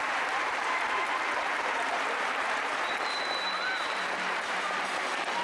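Audience applauding, with scattered shouts and a brief high whistle about two and a half seconds in.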